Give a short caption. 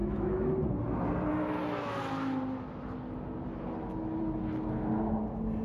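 Audi sports cars running an autocross course: engines revving up and down as they accelerate and brake between the cones.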